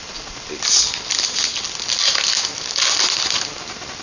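A Topps Archives baseball card pack's wrapper crinkling and tearing as it is opened, in several short bursts, the loudest about three seconds in.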